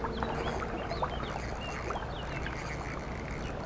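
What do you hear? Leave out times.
Water splashing and lapping as a hooked chub is played on a spinning rod.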